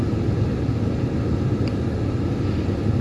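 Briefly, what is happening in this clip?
Steady low rumble inside a truck cab with the engine idling.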